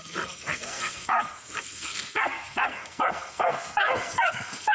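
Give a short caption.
Hunting beagles barking and baying while trailing game.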